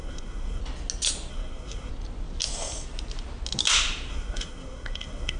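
An aluminium drink can being opened. A sharp pop of the ring-pull comes a little past three and a half seconds in with a brief fizzing hiss after it, preceded by a fainter click and a short rustle of handling.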